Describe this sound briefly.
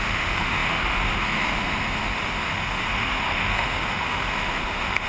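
Dirt bike cruising on a paved road, heard from a helmet-mounted camera: a steady roar of wind over the microphone, with the bike's engine running steadily underneath.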